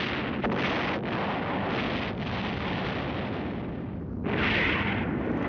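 Atlas rocket boosters exploding: a dense, continuous blast-and-rumble noise with a few abrupt edits, swelling louder about four and a half seconds in. The blasts are failures of the booster in flight and on the pad.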